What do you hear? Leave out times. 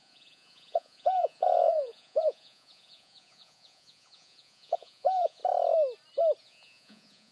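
Spotted dove cooing.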